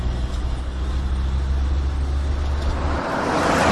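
Car running with a steady low hum, then the rush of the car driving by, growing louder toward the end.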